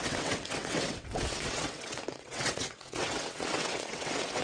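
Packaging of a diamond painting kit crinkling as it is handled and opened, in uneven bursts with short pauses.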